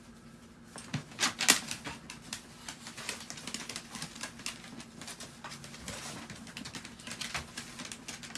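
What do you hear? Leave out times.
A Chihuahua's claws scratching and clicking on a shallow plastic tray and its pad liner as the dog paws and moves about in it: a rapid, uneven scatter of small scrapes and taps.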